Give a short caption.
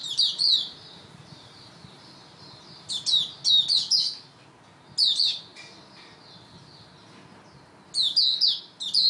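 Caged white-eye (mata puteh) singing in about six bursts of rapid, high chirping notes.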